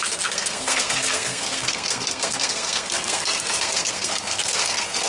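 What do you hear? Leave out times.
Quarters dropping and clinking on the shelves of a coin pusher machine: a continuous jangle of many small metallic clicks as coins fall and are shoved along the pusher shelf.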